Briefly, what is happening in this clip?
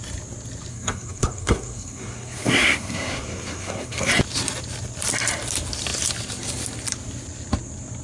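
Oil filter pliers and gloved hands working a spin-on oil filter loose: scattered light clicks, knocks and short scrapes of metal jaws on the filter canister, with rustling of the gloves.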